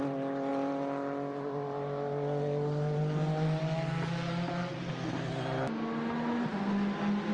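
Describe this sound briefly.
Porsche 996 GT3 RSR's 3.6-litre flat-six race engine running hard as the car passes.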